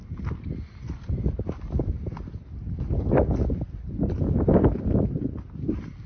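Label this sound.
wind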